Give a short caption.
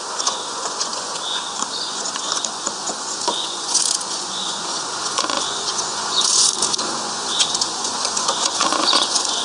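Small bird bathing in a shallow plastic tray of water.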